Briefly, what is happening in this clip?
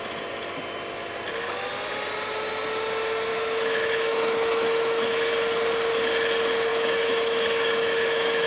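Electric hand mixer running, whipping egg whites into meringue.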